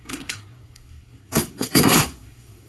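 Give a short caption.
Metal clinks and knocks of an adjustable wrench and hardware being worked on the axle nut of an e-bike rear hub motor while a torque plate is fitted.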